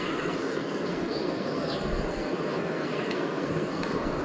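Steady rushing of river water over rapids, with a few faint, short high chirps above it.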